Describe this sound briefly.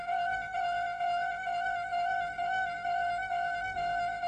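Japanese level-crossing warning bell ringing in a steady, evenly pulsing two-tone clang.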